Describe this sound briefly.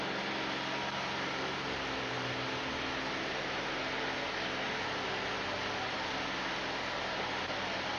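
Van's RV-10's piston engine and propeller running steadily at climb power just after takeoff, heard as a constant loud drone through the aircraft's intercom.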